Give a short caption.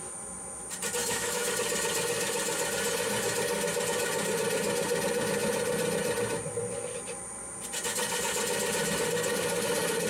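Wood lathe running while a gouge cuts the foot of a wooden bowl, a rough scraping cutting noise over the steady hum and high whine of the lathe.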